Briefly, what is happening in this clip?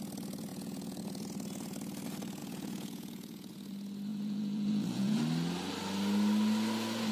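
Suzuki Carry Futura van's four-cylinder engine idling through a newly fitted plain-type Savinta exhaust resonator.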